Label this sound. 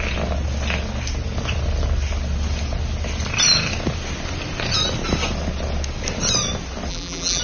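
kitten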